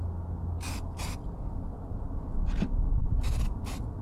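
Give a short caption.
An aerosol can of Rust-Oleum Glow in the Dark MAX spray paint sprayed in many short, quick, irregular bursts.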